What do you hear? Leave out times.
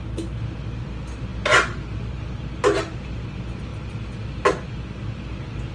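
A utensil knocking against a metal cooking pot while stirring melted butter.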